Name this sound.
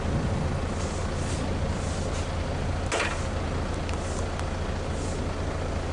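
truck engine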